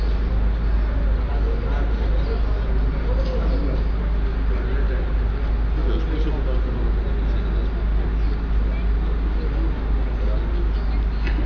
a short walk in Athens central station. This station has about the size of a local suburban train station, somehow odd for such a big city.
(Sony PCM D50, OKM2)
Athina, Greece, 6 April 2016